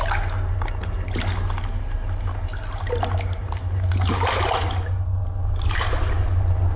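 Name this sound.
water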